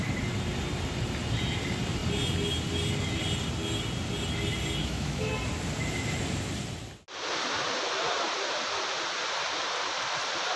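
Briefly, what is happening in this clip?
Steady rush of heavy rain and water flowing over a flooded road.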